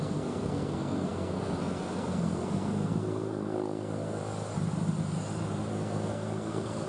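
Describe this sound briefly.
Steady road traffic and motorcycle engines.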